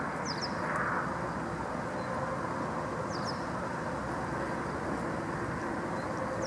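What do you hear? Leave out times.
Steady low outdoor background rumble.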